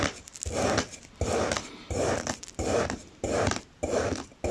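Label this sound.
kinetic sand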